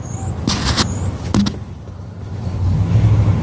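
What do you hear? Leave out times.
Handling noise from a phone being moved about under a car: irregular sharp taps and knocks with scrapes over a low rumble, about a dozen clicks at uneven spacing and no steady rhythm.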